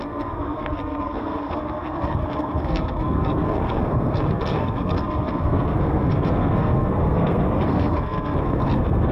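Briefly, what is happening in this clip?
Wind rushing over the microphone during a bicycle ride, mixed with road noise and frequent small clicks and rattles.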